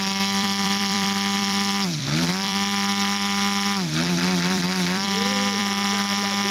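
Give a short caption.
Engine of a 41% Krill Extra 330SC radio-controlled aerobatic model plane running steadily on the ground.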